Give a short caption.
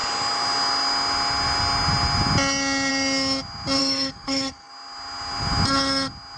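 Handheld rotary engraving tool with a small ball burr, running with a steady high whine while it engraves a copper disc.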